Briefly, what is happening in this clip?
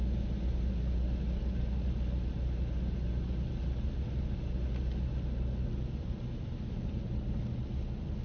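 Steady engine drone and road noise inside a moving vehicle, with tyre hiss from the wet road surface.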